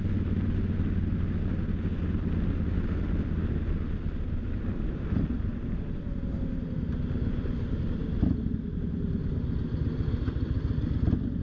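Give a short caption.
2008 Yamaha Raider's 1,854 cc air-cooled V-twin running steadily on the road, with wind noise over the microphone.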